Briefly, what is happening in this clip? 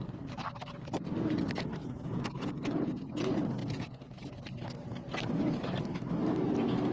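Fillet knife cutting and scraping through a grouper on a plastic cutting board, a string of irregular clicks and scrapes as the blade works through the flesh and along the bones. A steady low hum runs underneath.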